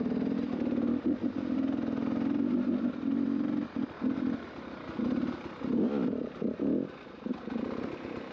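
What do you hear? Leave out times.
Enduro dirt bike engine revving hard under load as the bike is ridden up a steep forest hill.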